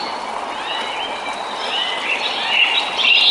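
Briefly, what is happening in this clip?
Several songbirds chirping and singing in quick overlapping phrases, over the steady rush of a forest creek.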